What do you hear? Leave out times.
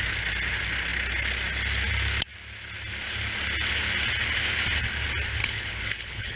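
Racing kart engine running hard under load, heard from the driver's seat over a steady hiss.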